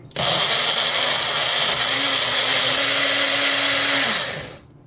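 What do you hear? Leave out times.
Small personal bullet-style blender pureeing peeled boiled tomatoes.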